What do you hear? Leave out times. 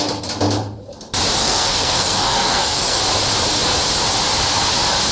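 High-pressure water jet from a drain-cleaning washer lance blasting the inside of a sump pit.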